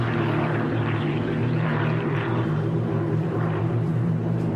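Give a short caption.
Steady drone of the propeller engines of a formation of small single-engine planes flying overhead.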